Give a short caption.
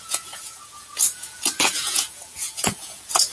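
Hands kneading slime in a plastic bowl: irregular sticky pops, clicks and small tearing snaps as the slime is pressed and pulled apart, with baby powder being worked in to make it doughier.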